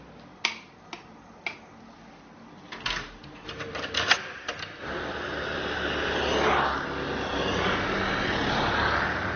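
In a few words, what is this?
road traffic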